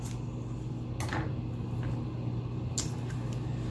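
Scissors cutting through a thick twisted rope: a few short snips, the clearest just after a second in and near three seconds, over a faint steady hum.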